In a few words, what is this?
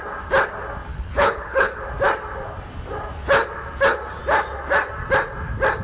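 dog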